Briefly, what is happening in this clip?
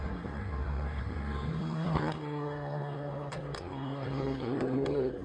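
Sport motorcycle engines running under a steady low traffic drone.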